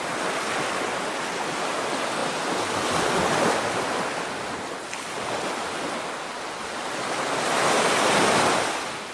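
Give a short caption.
Ocean surf: waves breaking and washing in.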